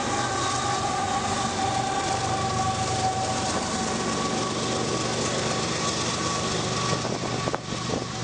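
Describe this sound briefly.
Union Pacific manifest freight train rolling away around a curve: a steady rumble of wheels on rail.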